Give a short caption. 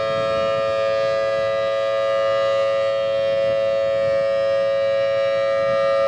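Federal Signal Thunderbolt 1000T civil defense siren sounding a steady, loud wail. Its rotator is broken, so the horn stays pointed one way and the sound holds even instead of sweeping louder and softer.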